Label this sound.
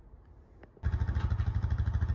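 ATV engine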